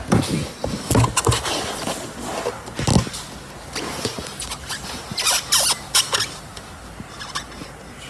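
Handling noise: scattered soft knocks, rustles and clicks as a phone is moved against a window and its flyscreen, with the loudest knocks about a second in and about three seconds in, then only faint ticks.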